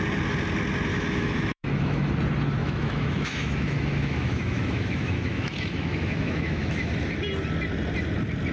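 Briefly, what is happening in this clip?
Heavy construction machinery, excavators and other diesel plant, running steadily at a busy building site.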